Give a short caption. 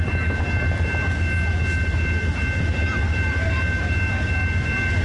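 Amtrak Empire Builder's Superliner passenger cars rumbling steadily past at speed, with a steady high-pitched ringing tone over them.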